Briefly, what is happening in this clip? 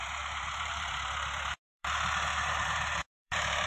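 Massey Ferguson 260 tractor's diesel engine working as it pushes soil with its front blade.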